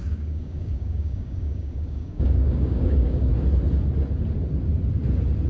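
R44 electric subway train heard from inside the car as it pulls away and picks up speed: a steady low rumble of motors and wheels on the rails that grows louder, jumping up sharply about two and a half seconds in.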